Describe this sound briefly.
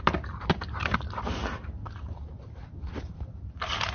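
A dog eating dry kibble from a metal bowl: irregular crunching bites and chewing.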